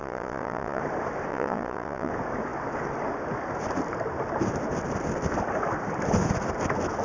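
Wind buffeting an outdoor microphone over a steady rush of river water, with low gusty thumps a little past halfway and again near the end.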